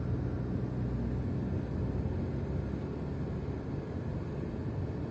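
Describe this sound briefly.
A car's engine and road noise heard from inside the moving car: a steady low hum.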